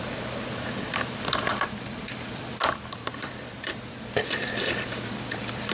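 Hard plastic LEGO pieces clicking and tapping as a minifigure on a skateboard is handled and set down on a tabletop. The clicks come irregularly, starting about a second in.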